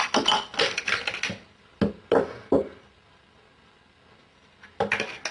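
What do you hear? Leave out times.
UpLULA universal pistol magazine loader pressing cartridges one by one into a pistol magazine.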